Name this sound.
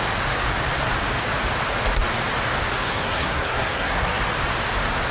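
ambience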